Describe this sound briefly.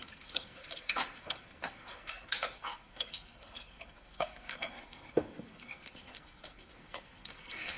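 Cutlery and china clinking: scattered small chinks and taps.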